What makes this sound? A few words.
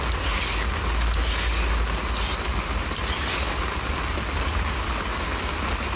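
vegetable peeling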